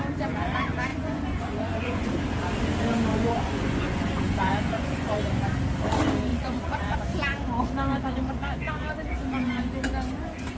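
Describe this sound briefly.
Several people talking at a meal table, most likely in Khmer, over a steady low rumble of road traffic.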